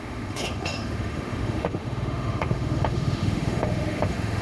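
Cleaver chopping goat head meat on a wooden log chopping block: about five sharp chops at uneven intervals, starting about two seconds in. A steady low engine hum runs underneath.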